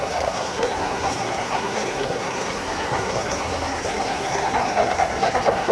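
Large-scale model steam locomotive chuffing rapidly with a hiss of steam as it hauls its train of freight cars along the track.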